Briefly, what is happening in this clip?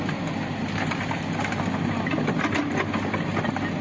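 SANY hydraulic crawler excavator's diesel engine running steadily under load while it digs soil and dumps bucketloads into a dump truck bed. Scattered cracks and crunches of earth and rock are heard over the engine.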